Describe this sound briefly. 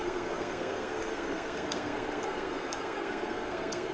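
Vegetable broth simmering in a wok while a ladle scoops it out and pours it into paper instant-noodle cups, over a steady background hum.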